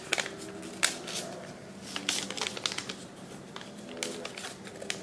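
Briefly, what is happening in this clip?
Origami paper crinkling and rustling as hands fold and crease it.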